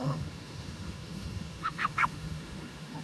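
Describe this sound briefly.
A hen giving short, faint clucks.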